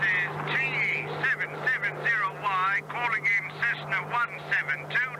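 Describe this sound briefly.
A small plane's cockpit radio crackling with warbling squeals and garbled, unintelligible voice as a transmission comes in, over the steady low drone of the light plane's engine.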